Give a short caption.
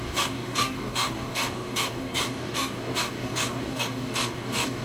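Ammco brake lathe running while its cutting bit scrapes the face of a spinning, warped brake rotor on the first cut, the scraping noise wanted when the bit touches the metal.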